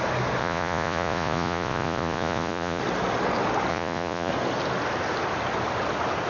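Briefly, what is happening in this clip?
Flash-flood water rushing through a desert wash, a steady churning of fast, muddy, turbulent current.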